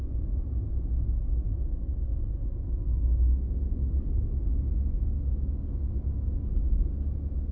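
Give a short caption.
A car driving: a steady low rumble of engine and road noise, with faint engine tones that drift slightly up and down in pitch.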